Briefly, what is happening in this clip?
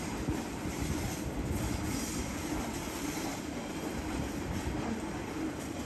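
Sydney Trains double-deck electric trains running on the tracks below.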